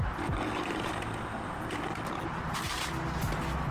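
Drinking from a fountain-drink cup through a plastic straw, with a short slurp about three seconds in and a few small mouth clicks, over a low steady hum.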